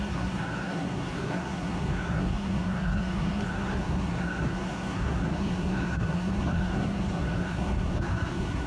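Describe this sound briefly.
Marine travel lift running: its engine drones steadily while its warning alarm beeps over and over as it works.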